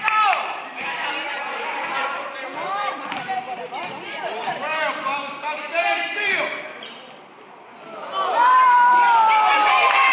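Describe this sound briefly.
A basketball bouncing on a hardwood gym floor during play, as a run of short knocks, under shouting voices of players and spectators throughout.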